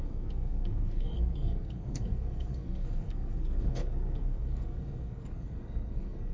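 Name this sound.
car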